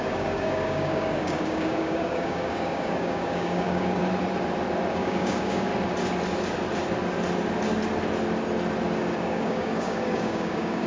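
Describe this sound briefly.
Scania K230UB city bus's diesel engine and drivetrain heard from inside the passenger cabin while driving. Several whining tones rise and fall as it speeds up, eases off and pulls away again.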